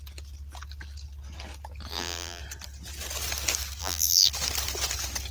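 Dry straw bedding rustling and crunching as newborn puppies are handled in it, with one brief, sharp, high-pitched sound about four seconds in.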